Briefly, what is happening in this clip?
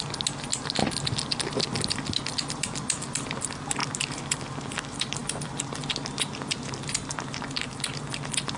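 Two kittens eating soft minced raw meat and raw egg yolk from dishes, close-miked.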